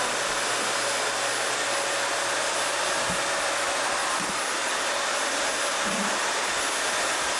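Canister vacuum cleaner running steadily, an even rush of air with a constant whine in it.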